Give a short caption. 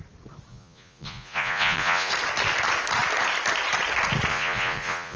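Audience applause.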